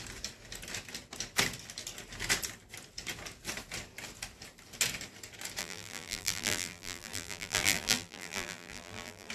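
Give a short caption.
HO-scale model train rolling along the track, with dense, irregular clicking and rattling.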